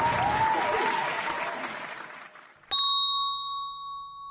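Applause fading out, then a single hand-bell ding about three seconds in, ringing clearly and dying away over a couple of seconds.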